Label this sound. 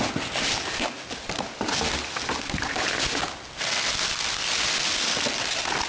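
wrapping paper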